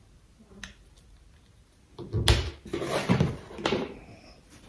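Handling noise on a sewing table while marking fabric pieces with a ruler: a faint click, then about two seconds in a thump followed by about two seconds of rustling and knocking.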